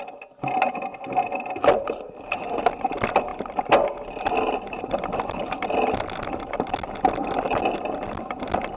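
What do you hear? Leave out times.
Bicycle riding, heard through a handlebar-mounted camera: a steady rattle of the mount and bike over the road surface with many sharp clicks and knocks, starting abruptly out of quiet.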